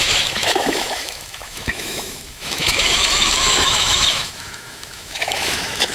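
Spinning surfcasting reel being wound in to bring in a hooked snapper, in spells of a second or so with pauses between as the rod is pumped. The winding is a steady whirr.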